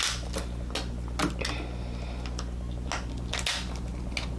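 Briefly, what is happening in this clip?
Boiled shellfish shell cracking and snapping as it is pried apart by hand, a series of irregular sharp cracks and clicks; the shell is hard and resists breaking.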